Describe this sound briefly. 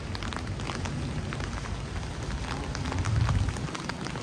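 Heavy rain falling, with a steady hiss and many separate drops ticking sharply.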